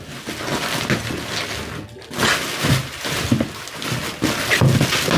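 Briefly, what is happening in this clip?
Plastic bubble wrap rustling and crinkling as it is handled and pulled out of a cardboard box, with sharp crackles.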